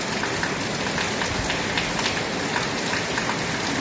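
Steady rain falling: an even hiss with faint scattered drop taps.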